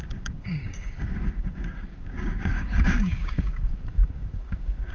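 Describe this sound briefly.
Water sloshing and splashing around a swimmer in a neoprene wetsuit moving through a sandstone pothole, with scattered knocks and scrapes of gloved hands against the rock wall.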